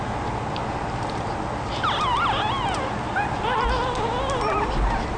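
Week-old Boston Terrier puppies squealing and whimpering, with several high, wavering cries that rise and fall in pitch and overlap, starting about halfway through.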